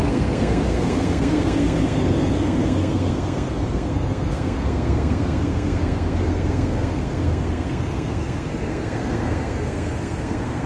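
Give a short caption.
Steady road traffic noise from the street alongside, engines rumbling low.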